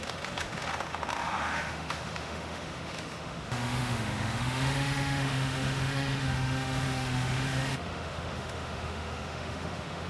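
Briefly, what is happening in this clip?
Tracked hydraulic excavators working with tree-handling heads: the diesel engine runs steadily and revs up and down under hydraulic load, and the sound changes abruptly several times as the footage cuts.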